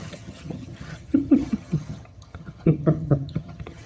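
A man laughing softly in a few short bursts, about one and a half seconds in and again about three seconds in.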